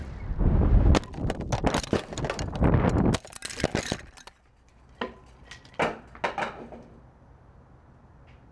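A DJI F550 hexacopter's motors cut out abruptly and it falls with a rush of air. It hits a roof with a loud knock about half a second in, followed by a rapid run of cracking, clattering knocks as the frame and propellers tumble. A few more separate knocks come a couple of seconds later as it comes to rest.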